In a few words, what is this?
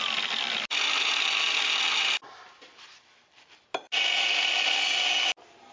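angle grinder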